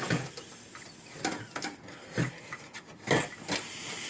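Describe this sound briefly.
Scattered clicks, knocks and scraping of parts being handled as an old fuel pump is worked loose from a car's fuel tank.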